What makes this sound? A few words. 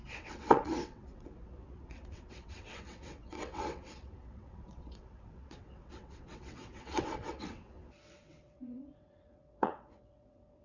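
knife chopping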